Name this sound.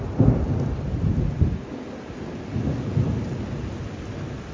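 thunder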